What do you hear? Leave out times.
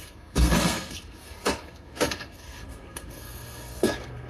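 Handling knocks and clunks as an assembled bar stool with a chrome post and round chrome base is turned upright and set down on paving stones: five separate knocks.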